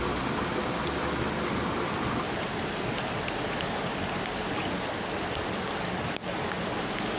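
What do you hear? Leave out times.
Steady rush of running floodwater and rain.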